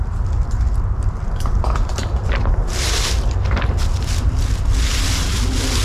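Outdoor ambience: a steady low rumble, as of wind on the microphone, with scattered clicks and rustles and brief hissing swells about two and a half and four and a half seconds in.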